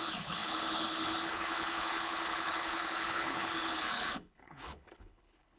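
Cordless drill running at a steady speed against a van's wall panel, with a brief dip in speed about half a second in. It stops about four seconds in.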